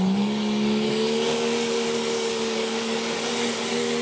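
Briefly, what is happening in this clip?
A 2012 Dodge Cummins pulling truck's 6.7-litre inline-six turbodiesel runs at full throttle under the load of a pulling sled.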